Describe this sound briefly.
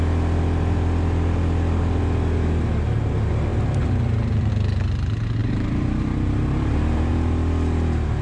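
Polaris Ranger 570 UTV's single-cylinder engine running while driving a dirt trail, its pitch rising and falling with the throttle.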